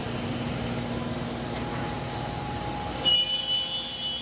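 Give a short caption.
Holz-Her Dynestic 7532 CNC router running with a steady machine hum.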